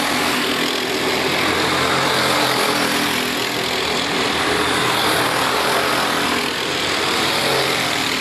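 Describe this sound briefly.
Several four-stroke racing kart engines running at race pace, their note rising and falling as the karts brake and accelerate through the corners.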